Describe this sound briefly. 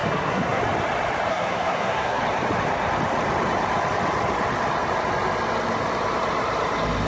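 Mercedes Actros 3236 K truck's diesel engine running steadily, driving the hydraulics as the concrete pump boom folds down.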